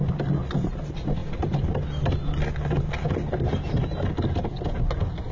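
Light, irregular taps and clicks, several a second, heard from inside a car over a low steady hum.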